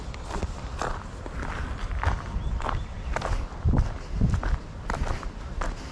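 Footsteps walking at a steady pace of about two steps a second on a dirt path strewn with pine needles and grit. Two heavier low thumps come about three and a half seconds in.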